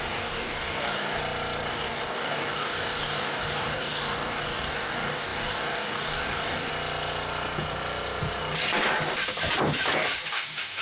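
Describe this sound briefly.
Court Lodge Mk1 toy steam engine's oscillating cylinder running at speed with a steady sound.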